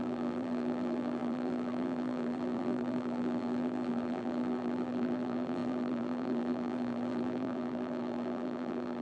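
A 12x36 Precision Matthews metal lathe running at about 205 rpm while a parting blade feeds into a 1.5-inch steel bar: a steady hum of constant pitch over an even hiss.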